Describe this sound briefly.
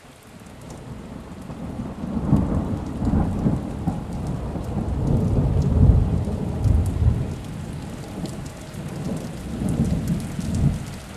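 Thunderstorm.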